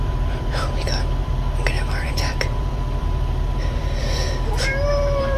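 House cat growling at a raccoon through a glass door: a few short breathy hisses, then, near the end, a long low yowl that slides slowly down in pitch.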